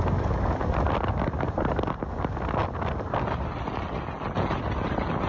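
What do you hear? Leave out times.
Strong gusty wind buffeting the microphone: a loud, continuous rumble with rapid gusts.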